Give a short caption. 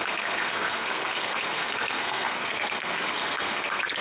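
Beaver gnawing a cottonwood trunk: quick, irregular scrapes and crunches of teeth on wood over a steady background hiss.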